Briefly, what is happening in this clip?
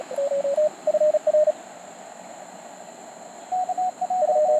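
Morse code (CW) tones from a Mountain Topper MTR4B QRP transceiver over a hiss of band noise.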